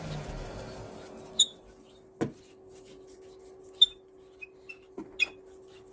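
A disc sander winding down to a stop, its falling hum fading out within the first second or so. Then a few sharp, light clicks and taps as a threaded rod with a ball bearing and wooden spacer is handled, over a faint steady hum.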